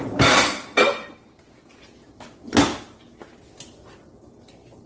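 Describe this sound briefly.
Handling noises in a kitchen.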